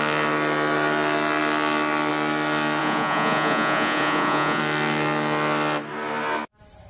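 A ship's horn sounding one long, steady blast on a low note with many overtones. It stops abruptly about six seconds in.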